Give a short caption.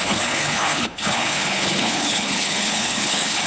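Cordless drill drilling out steel rivets in a car door's inner panel, the rivets that hold the window regulator.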